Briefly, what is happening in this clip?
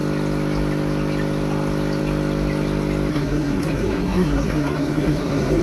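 Aquarium filter motor running: a steady hum of several low tones over a soft rumble, with faint scattered ticks.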